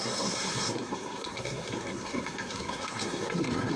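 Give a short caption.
Water-like trickling, crackling noise with many small clicks, slowly growing louder.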